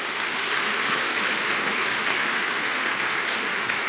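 Seated audience applauding, a steady round of many hands clapping.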